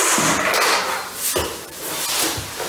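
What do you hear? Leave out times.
Plastic Scalextric track pieces being handled on a wooden floor.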